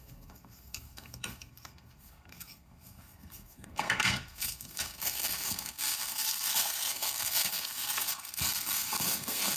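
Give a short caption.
Crumpled brown kraft packing paper crinkling and rustling as it is unwrapped from small plastic toy pieces by hand.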